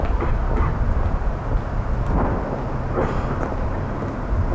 Poznan, Piatkowo district, ul. Mateckiego, balcony north end - new year's eve midway
quiet streets, no traffic, everybody inside, subtle wind, particles at rest. pure, distant fireworks blasts echoing in the freezing air.
Poznan, Poland, 31 December, 21:31